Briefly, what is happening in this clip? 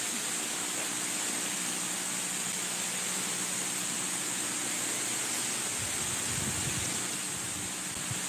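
Steady hiss with a faint low hum: open-microphone and room noise from a church sound system.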